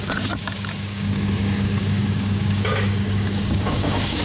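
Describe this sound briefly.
Peanuts being stirred in a hot pan with a spatula: a continuous sizzle with irregular scrapes and knocks of the spatula against the pan.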